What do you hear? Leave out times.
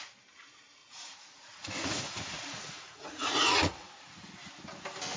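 Handling noises as a small portable heater is picked up, turned over and set down on a wooden table: rustling and scraping.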